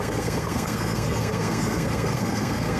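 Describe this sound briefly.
A UH-60 Black Hawk and a UH-1 Huey helicopter running on the ground with their rotors turning: loud, steady turbine and rotor noise.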